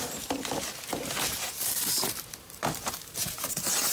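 A cardboard shipping box being opened by hand, its flaps pulled back and rubbing, with the plastic wrapping around the potted trees inside rustling. Irregular scrapes and rustles, with a sharp knock about two and a half seconds in.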